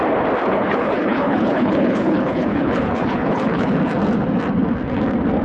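Military fighter jets flying low overhead, their jet engine noise loud and steady.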